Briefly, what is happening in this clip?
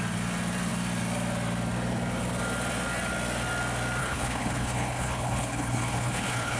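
Kubota BX25 compact tractor's three-cylinder diesel running steadily as it drives.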